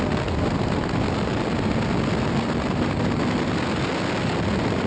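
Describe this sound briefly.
1968 Ginetta G16 sports racer's engine running at racing speed, heard from the open cockpit under a steady rush of wind on the microphone, its pitch rising and falling as the car accelerates and slows.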